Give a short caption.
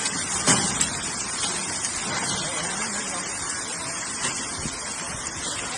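Continuous mesh-belt frying machine running, with a steady hiss of chips frying in hot oil.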